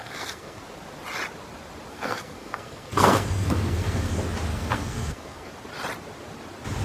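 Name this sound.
paper cutting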